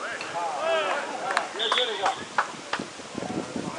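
Footballers' shouts and calls across the pitch, with a short, high referee's whistle blast about two seconds in and a few sharp knocks.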